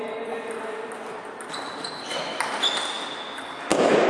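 Table tennis ball clicking off bats and table as a serve starts a rally: a few sharp knocks, each with a short high ring, over the hum of a sports hall.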